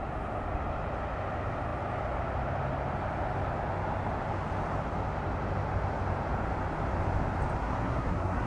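Jeep Grand Wagoneer's engine running as it drives slowly across a parking lot, a low hum that grows slowly louder as it comes closer, over a steady outdoor rush of noise.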